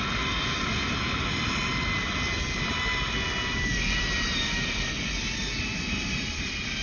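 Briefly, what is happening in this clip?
Zipline trolley pulley rolling along the steel cable with a steady whine, over heavy wind rush on the microphone.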